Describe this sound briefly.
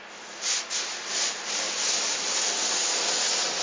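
Plywood ceiling being rubbed and pressed up from inside against a spar fixed with contact cement.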